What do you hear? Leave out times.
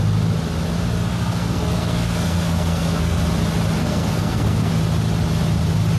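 Off-road 4x4's engine running at a low, steady pitch.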